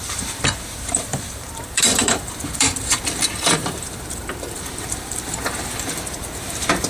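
Scattered light clicks and taps at irregular intervals over a faint hiss, the loudest a quick cluster about two seconds in.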